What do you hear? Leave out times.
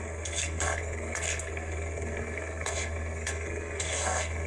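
A metal spatula scrapes and taps irregularly against a steel kadhai as whole spices are tempered in hot oil, with a light sizzle and a steady low hum underneath.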